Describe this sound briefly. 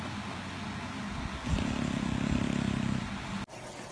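A sleeping bulldog snoring.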